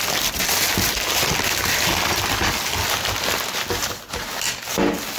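Crumpled brown kraft packing paper and plastic wrap crinkling and rustling steadily as they are handled and pulled off a wrapped sword. Two sharp knocks come close together near the end, the second the loudest sound.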